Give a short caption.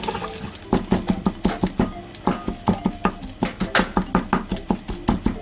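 Wooden pestle pounding natto in a ridged earthenware suribachi.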